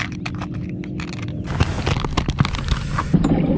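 Rustling with a quick run of sharp clicks and knocks from hands handling gear aboard a plastic fishing kayak, busiest in the second half, over a faint steady hum.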